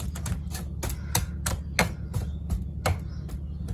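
A small whiskey glass is pressed and tapped repeatedly onto a biscuit-crumb cheesecake base in a metal springform tin, making quick, irregular, crisp clicks at about four or five a second. A steady low hum runs underneath.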